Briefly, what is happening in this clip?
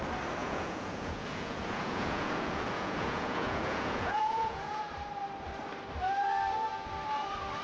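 Steady rushing noise, like wind buffeting the microphone and a moving vehicle's rumble.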